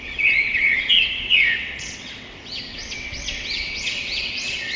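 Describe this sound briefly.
Birds chirping and singing.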